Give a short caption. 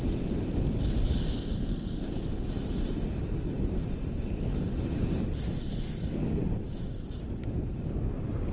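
Airflow buffeting the action camera's microphone in flight under a tandem paraglider: a loud, steady low rushing that swells and eases in gusts.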